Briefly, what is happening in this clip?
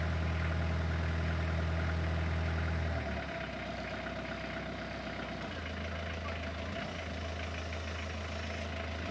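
TCM 3-ton diesel forklift's engine running as the truck drives, its engine speed changing in steps several times.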